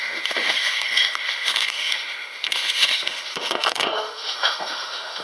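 Handling noise on the camera's microphone: rubbing, scraping and clicking as the camera is moved about, with a louder cluster of knocks about three and a half seconds in as it is set down.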